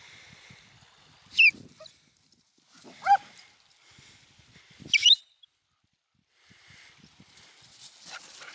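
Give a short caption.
Border collie giving short, high-pitched, excited barks and yelps, about a dozen in all, some singly and some in quick runs of three or four.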